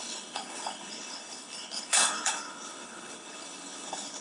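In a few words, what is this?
kitchenware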